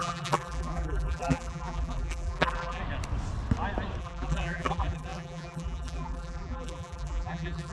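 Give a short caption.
Pickleball paddles striking a hollow plastic ball in doubles rallies: a string of sharp pops at irregular intervals, some loud and close, others fainter.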